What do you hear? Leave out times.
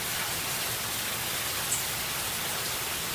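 Heavy summer rain falling, a steady dense hiss with scattered sharper drop hits.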